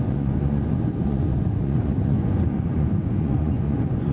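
Steady low rumble of a jet airliner's engines and rushing air heard inside the passenger cabin during the approach to landing, with a faint steady whine above it.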